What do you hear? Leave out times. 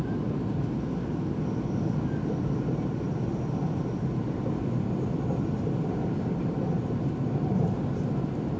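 Shinkansen train running along the line, heard inside the passenger cabin: a steady low rumble of the wheels on the rails and running gear, unbroken throughout.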